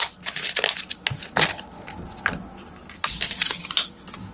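Small plastic packet torn open and crinkled by hand: a run of short, quiet tearing and crackling sounds, busiest in the first second and a half and again about three seconds in.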